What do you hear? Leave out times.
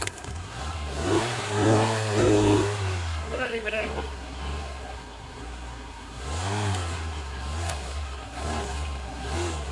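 Mercedes car engine idling steadily.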